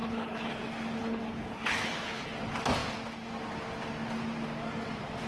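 Inline roller hockey play in an indoor rink, heard over a steady hum. The skates roll and sticks work, with one sharp clack about two and a half seconds in.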